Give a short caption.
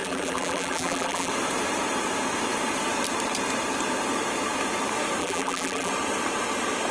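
Steady car-cabin noise from the engine, tyres and ventilation fan.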